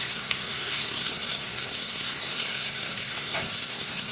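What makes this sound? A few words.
frying food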